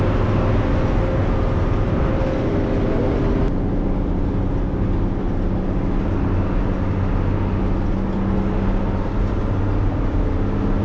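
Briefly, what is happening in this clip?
Intercity bus running on the road, heard from inside the cabin: a steady engine note over road and tyre noise.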